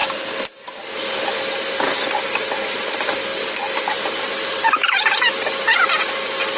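Chopped onions, garlic, tomato and peppers sautéing in coconut oil in a pot, a steady sizzle. It drops out briefly under half a second in. From about four and a half seconds in, high squeaky chirps join it.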